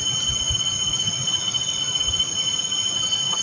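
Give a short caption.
Night insects keeping up a steady, shrill, high-pitched trill.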